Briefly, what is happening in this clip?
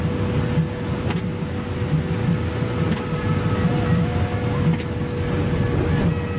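Cabin noise of a Sinar Jaya coach bus driving in heavy rain: a steady, loud engine and road rumble with a hiss of rain and spray.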